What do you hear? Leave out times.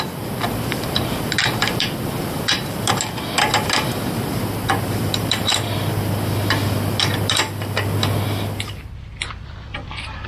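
Metal hand tools clinking and knocking as they are picked up and set down on a concrete floor.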